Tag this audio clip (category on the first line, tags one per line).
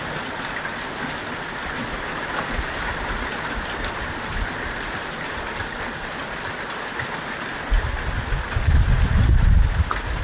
Soundscapes > Nature
lightning
weather
thunderstorm
field-recording
nature
storm
thunder-storm
thunder
rain